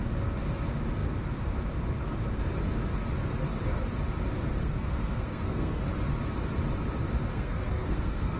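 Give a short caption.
Steady cabin noise inside an Airbus A321neo airliner: an even low rumble with a faint steady whine on top.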